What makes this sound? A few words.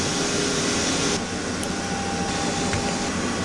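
machine shop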